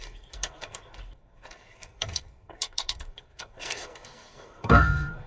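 Hands and tools working at the open end of a pump motor, around its blown start capacitor: scattered small clicks and taps, then one loud clatter with a brief ring about four and a half seconds in.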